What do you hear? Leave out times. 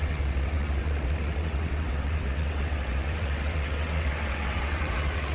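1987 Chevrolet C20 pickup engine idling steadily.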